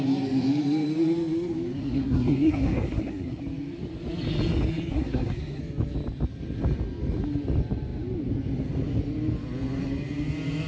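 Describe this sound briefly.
Tuned Simson two-stroke moped engines of racing motocross bikes, revving and falling back as they accelerate and shift.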